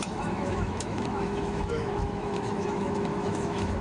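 Cabin noise of a Boeing 737-8200 taxiing after landing: a steady engine hum and low rumble, with a steady tone that comes in about a second in. Passengers talk over it.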